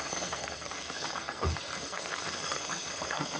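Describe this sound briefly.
Pieces of pangasius fish cooking in a pan of boiling, foaming liquid: a steady hiss thick with fine bubbling crackle.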